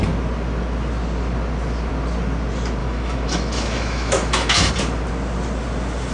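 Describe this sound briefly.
Shonan Monorail suspended monorail train heard from the cab.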